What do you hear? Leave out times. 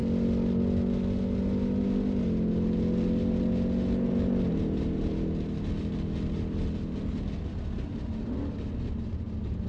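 Ford Mustang Mach 1 engine under hard track acceleration.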